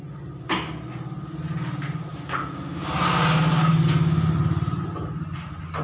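A motor vehicle's engine running, swelling to its loudest about two and a half to four and a half seconds in and then easing off, with a sharp knock about half a second in.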